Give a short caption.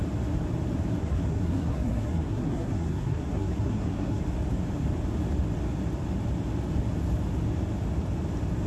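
Vehicle driving on a snow-covered road, heard from inside the cabin: a steady rumble of engine and tyres.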